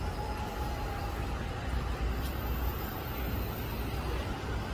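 Diesel-electric hybrid city bus driving up through the intersection, a steady low rumble mixed with the noise of passing street traffic.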